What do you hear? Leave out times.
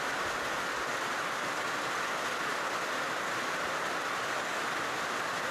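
Steady, even outdoor hiss with no change in level, and no bird calls standing out.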